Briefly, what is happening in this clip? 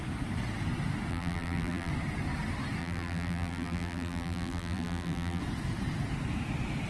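Steady roar of a river in spate: white water rushing through rapids and pouring over a broad waterfall.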